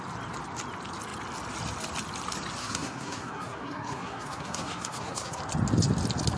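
Water splashing and sloshing in a plastic paddling pool as a dog moves about in it, a steady dense splashing full of quick crackles. Near the end there is a louder, deeper rush of noise.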